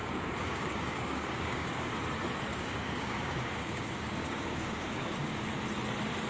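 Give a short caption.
Diesel engine of a large intercity coach bus running as it rolls slowly across the terminal yard, a steady drone blended with the terminal's traffic noise.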